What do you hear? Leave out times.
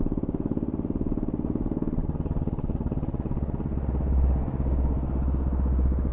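Motor scooter engine running under way, its note shifting up and down several times as the speed changes.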